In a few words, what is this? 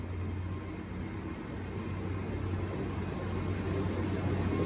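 train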